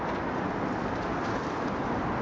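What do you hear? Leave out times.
Demolition excavator's engine and hydraulics running steadily, its crusher jaws working at a brick wall, with a few faint knocks.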